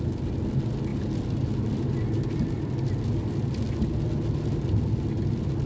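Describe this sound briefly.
Steady low road rumble heard from inside a car travelling at freeway speed on rain-soaked pavement, with tyre noise from the wet road.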